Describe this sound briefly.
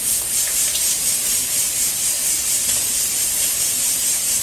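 A steady, even hiss with no clear strikes or rhythm.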